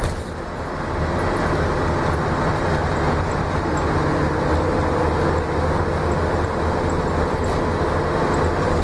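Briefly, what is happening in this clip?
Inside a 2004 Gillig Low Floor transit bus under way: the engine's steady drone with road and tyre noise.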